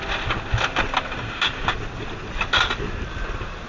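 Gashapon capsule-toy machine being worked by hand: its knob is turned and the plastic capsule drops out, giving a handful of separate sharp plastic clicks and knocks over a steady low background hum.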